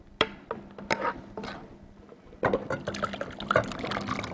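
Thick soup being poured from a nonstick pot into a ceramic bowl, with a metal utensil scraping and tapping against the pot to push it out. A few separate taps come first, then from about two and a half seconds in a busy run of scraping and splashing.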